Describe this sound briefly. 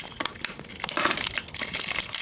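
Plastic wire-harness clips being pulled off a plastic headlight housing: a rapid run of clicks, snaps and rattling of plastic and wires.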